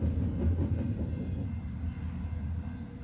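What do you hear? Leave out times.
Double-stack intermodal freight train's well cars rolling past at speed: steady wheel-on-rail rumble with clickety-clack, swelling louder and softer a few times as the cars go by, with a faint steady ringing tone above it.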